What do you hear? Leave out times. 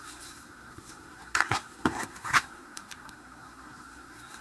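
Small metal clicks and scrapes from a screwdriver backing the high and low limit screws out of a vintage Sachs Huret DuoPar Eco rear derailleur.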